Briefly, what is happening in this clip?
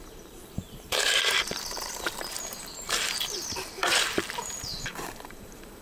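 Shredded cabbage and carrot being worked with a wooden spoon in a wooden bowl.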